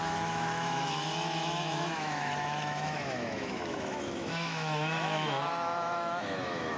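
Chainsaw running, its pitch rising and falling several times as the throttle is opened and eased off while cutting up a fallen tree, with a steady low drone underneath.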